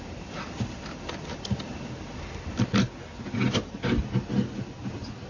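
Small plastic toys being handled and moved about: a scatter of light clicks and taps, busier from about two and a half seconds in.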